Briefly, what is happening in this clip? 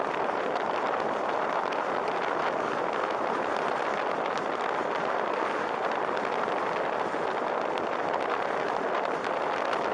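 Steady rush of wind over a camera microphone held out above the roof of a moving car at freeway speed, mixed with tyre and road noise.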